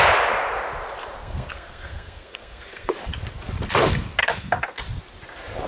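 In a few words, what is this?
rifle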